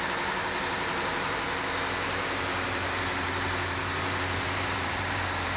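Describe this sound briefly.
Boat's marine diesel engine running steadily, heard close up and loud in the engine room.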